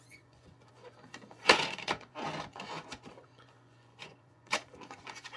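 Hands handling a plastic toy and fabric swatches: a sharp plastic click, then rubbing and scraping of fabric against plastic for about a second and a half, followed by a few scattered clicks as the lid is shut.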